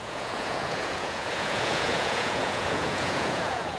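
Sea waves washing onto a pebble beach: one surge swells up to about halfway through, then falls away.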